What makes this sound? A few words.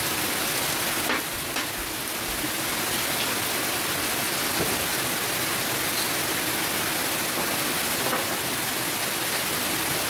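background noise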